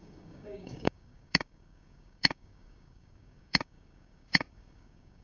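Computer mouse clicking: six short, sharp clicks at uneven intervals, faint against quiet room tone.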